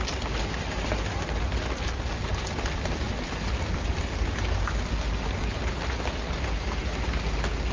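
Steady rain with scattered individual drop ticks over a steady low rumble.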